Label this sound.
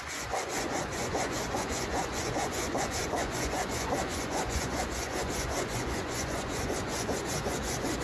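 hand saw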